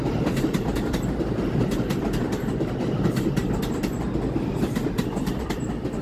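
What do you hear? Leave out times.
R142 subway train pulling into the station and braking to a stop: a loud rumble of steel wheels on rail with rapid clicking over the rail joints, easing off as it slows.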